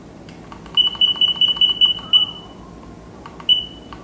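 NOSFET AERO electric unicycle's menu beeper giving short high beeps as its display buttons are pressed, each beep with a faint button click. About a second in comes a quick run of about seven beeps, roughly five a second, the last one held a little longer; two single beeps follow near the end.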